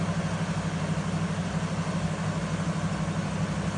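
1971 Ford Bronco's 302 V8 idling steadily, its low note pulsing fast and evenly.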